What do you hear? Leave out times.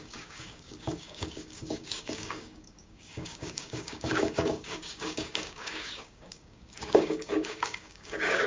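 Chef's knife cutting raw pork neck on a wooden cutting board: irregular sawing strokes through the meat, with sharp knocks of the blade against the board.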